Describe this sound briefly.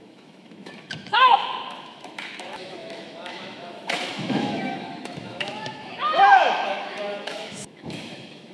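Badminton rally: sharp racket strikes on the shuttlecock, sounding in a large hall.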